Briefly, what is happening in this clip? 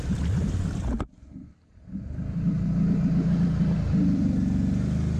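Can-Am ATV engine running and revving hard through mud.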